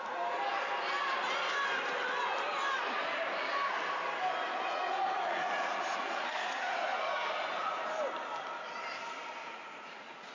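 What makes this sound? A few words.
crowd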